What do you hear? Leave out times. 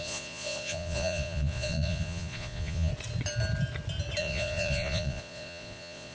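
Livestock bells clanking and ringing over and over.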